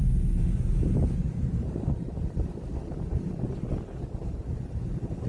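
Small car ferry's engines running with a deep, steady rumble as the ferry comes in to dock, heard from a vehicle parked on its deck. The rumble eases off about one and a half seconds in, leaving a rougher, uneven low rumble.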